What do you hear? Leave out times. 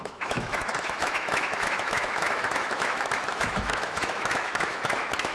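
A roomful of people applauding.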